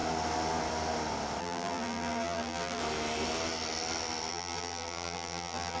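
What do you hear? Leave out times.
Small 25cc weed-wacker (string trimmer) engine driving a homemade boat, running steadily at speed.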